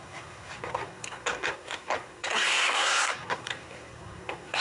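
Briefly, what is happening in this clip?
Craftsman cordless drill driving bed-mount screws.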